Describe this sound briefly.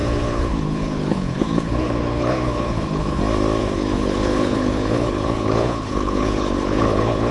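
Dirt bike engine heard from on board while riding a dirt trail, its revs rising and dropping again and again as the throttle is worked.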